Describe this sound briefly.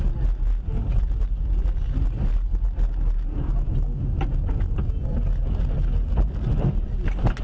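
Heavy, loud low rumble of a car on the road.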